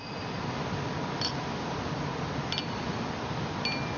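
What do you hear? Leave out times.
Steady outdoor background noise fading in, with a handful of short, ringing metallic clinks scattered through it.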